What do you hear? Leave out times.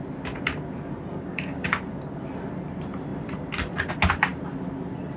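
Computer keyboard being typed on in short bursts of a few keystrokes each, over a low, steady background hum.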